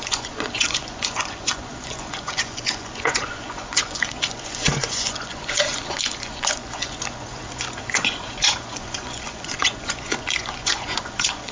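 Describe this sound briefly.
Close-up eating sounds: people biting and chewing pieces of chicken adobo eaten by hand, with many short, sharp mouth smacks, clicks and crunches at irregular intervals.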